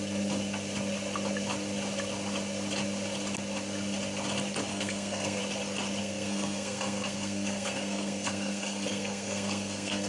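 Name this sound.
washing machine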